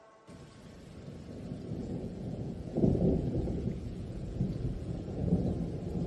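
Low rolling thunder that comes in about half a second in, swells to its loudest crack about three seconds in and keeps rumbling after.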